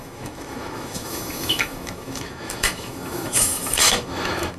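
Aluminium tripod leg locks and legs being worked to extend the first leg section: a few quiet scattered clicks, the loudest a sharp snap about four seconds in.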